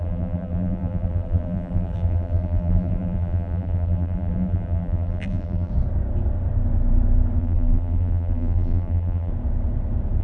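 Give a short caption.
Renault Magnum 520's turbo-diesel engine idling steadily, heard from inside the cab as a low rumble, with a few faint clicks.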